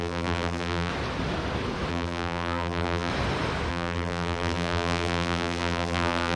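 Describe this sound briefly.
Small surf breaking and washing up on a sandy beach.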